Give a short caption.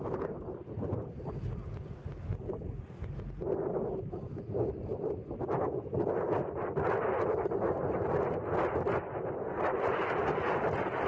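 Wind buffeting the camera microphone.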